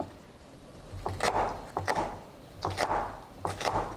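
Chef's knife chopping a yellow bell pepper on a wooden cutting board. The blade strikes the wood in quick pairs about once a second, starting about a second in.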